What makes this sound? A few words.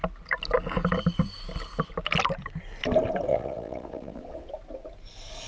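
scuba regulator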